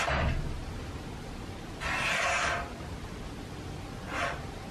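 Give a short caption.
Paper trimmer's cutting head sliding along its rail: a short swish that ends in a sharp knock.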